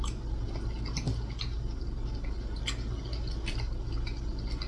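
A person chewing soft food close to the microphone, with a few scattered short clicks of a metal fork on a plate, over a low steady hum.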